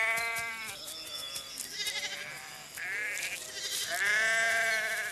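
Sheep bleating: about four drawn-out, wavering calls, the loudest at the start and near the end, with a higher, quavering one in the middle.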